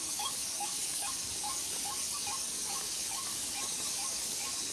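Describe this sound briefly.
White-breasted waterhen calling.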